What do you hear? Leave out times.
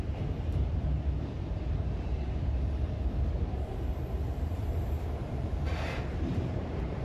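Toronto TTC T1 subway car running through the tunnel just after leaving a station, heard from inside the car: a steady low rumble of steel wheels on rail.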